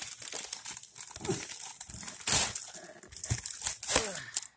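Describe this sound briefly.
Wrapping paper being crinkled and torn off a gift box in irregular handfuls, with brief pauses.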